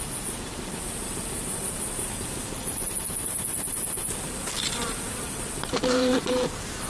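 Bush cricket stridulation in a meadow: a very high, buzzy run of about ten quick pulses lasting about a second and a half, over a steady high hiss of insects. Near the end come a few sharp clicks and a short low buzz.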